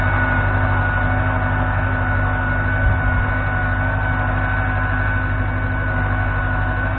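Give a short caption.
Tractor engine running steadily while ploughing.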